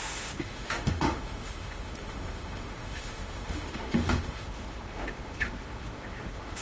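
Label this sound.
electric screwdriver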